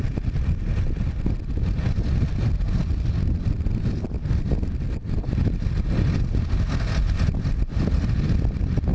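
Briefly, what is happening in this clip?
John Deere 7830 tractor's six-cylinder diesel engine running steadily under load as its front loader pushes into a manure heap.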